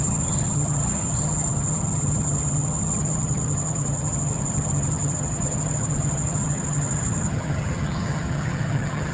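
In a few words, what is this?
insects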